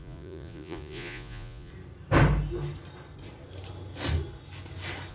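Kitchen handling noise as batter ingredients are added to a bowl: a dull knock about two seconds in, a smaller knock nearly two seconds later, and light clicks and rustling around them.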